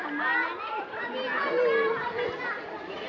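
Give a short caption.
A group of women's voices talking and calling out over each other in lively, playful chatter, some voices rising high.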